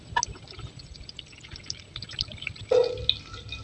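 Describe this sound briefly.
Cumin seeds sizzling and crackling in hot oil in a pot.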